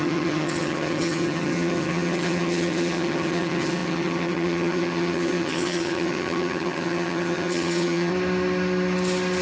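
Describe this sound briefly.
Hydraulic power pack of a large scissor lift running, a steady hum with several held tones, as it pumps the cylinders to raise a platform loaded with two 1830 kg test weights.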